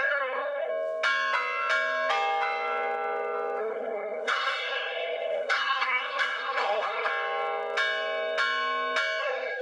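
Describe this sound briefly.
Several church bells of different pitches struck in a rhythmic chiming pattern, rung by one man pulling ropes with both hands and both feet.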